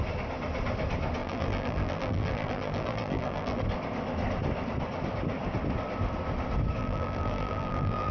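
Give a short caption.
Chizu Express HOT7000-series diesel railcar running as the train moves slowly along the platform, with irregular low thumps.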